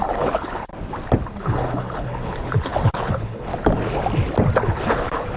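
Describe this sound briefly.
Double-bladed kayak paddle dipping and splashing in calm river water as a plastic sit-on-top kayak is paddled along, with irregular sharp splashes from the blade strokes.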